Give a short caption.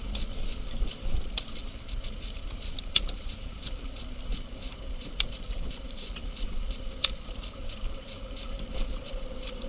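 Water lapping against a kayak hull, with wind rumbling on the camera microphone. Four sharp ticks are spaced through it.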